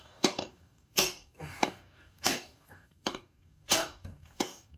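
Stainless steel coconut-opener tool knocking against the hard shell of a brown coconut to crack it open: about seven sharp knocks, roughly two-thirds of a second apart.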